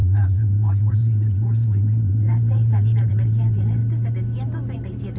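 Steady low drone inside the cabin of a Boeing 737-700 taxiing, easing slightly near the end, with a voice over the cabin PA above it.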